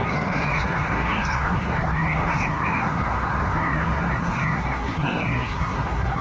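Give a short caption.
Birds chirping and calling in short scattered notes over a steady outdoor hiss.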